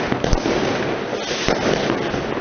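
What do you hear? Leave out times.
Fireworks going off in quick succession: a dense, continuous crackling with frequent sharp bangs and pops.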